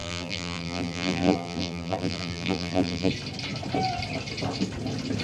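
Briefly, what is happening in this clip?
Oil sizzling steadily in a wok on a gas stove.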